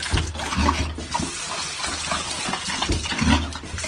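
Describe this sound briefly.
Bathroom tap running into a sink, a steady rush of water with small irregular splashes as a dog drinks from the stream.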